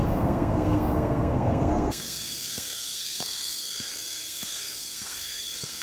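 Low rumble of a moving vehicle with a steady hum, cutting off abruptly about two seconds in. Then a steady high-pitched buzzing of insects in woodland, with faint scattered footsteps on a dirt path.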